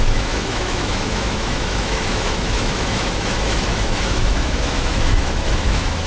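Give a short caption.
Heavy rain pelting the windshield and body of a moving vehicle, heard from inside the cab: a loud, steady hiss over the low rumble of the road and engine.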